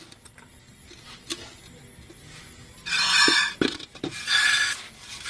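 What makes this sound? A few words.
cow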